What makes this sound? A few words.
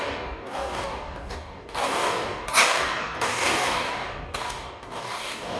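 trowel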